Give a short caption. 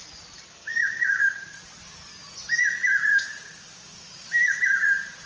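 Common hawk-cuckoo (brain-fever bird) calling.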